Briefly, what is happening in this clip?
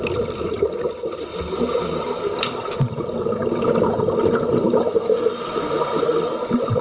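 Muffled underwater noise picked up by a camera submerged in a pool: a steady hum with irregular bubbling from scuba divers' exhaled air, and a few sharp clicks.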